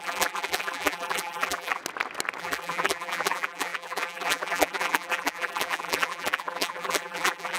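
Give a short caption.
A large stadium crowd of football supporters applauding: many hand claps over a steady crowd noise.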